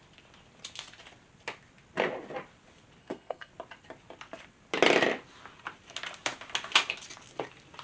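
Siser Holographic heat transfer vinyl being weeded: irregular crackles and rustles as the waste vinyl is picked up with a weeding tool and peeled off its clear carrier sheet, with a louder crinkling rustle about five seconds in.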